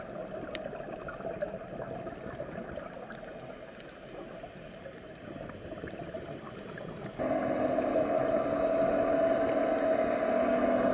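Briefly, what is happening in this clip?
Underwater ambience of water noise.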